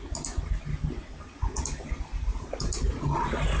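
Three faint computer mouse-button clicks, each a quick pair, about a second apart.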